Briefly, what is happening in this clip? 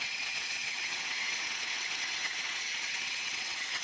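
Cheap Harbor Freight angle grinder with a cutting wheel cutting a cast mounting boss off the front of a Ford 3V engine.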